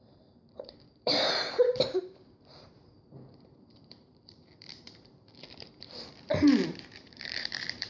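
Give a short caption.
Hard plastic action-figure parts being handled and pushed together.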